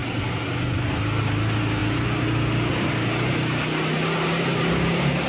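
Side-by-side UTV engine running steadily; about four seconds in its pitch steps up as the engine speeds up.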